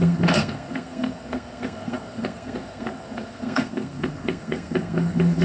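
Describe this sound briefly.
A 24-volt DC electric motor spinning a Volvo V70 manual transmission.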